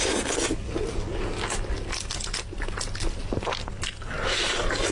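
Close-miked eating sounds: biting and chewing roast chicken, with many sharp crackling clicks and crunches and two longer noisy surges of chewing near the start and near the end.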